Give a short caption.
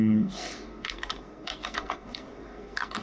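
Keys typed on a computer keyboard: a handful of sharp clicks in three small clusters as a short word is entered.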